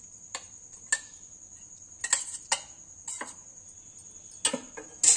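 A metal spoon clinking and scraping against a steel bowl and a glass mixing bowl as curd is scooped out, in about seven separate clinks with the loudest near the end, over a steady high-pitched whine.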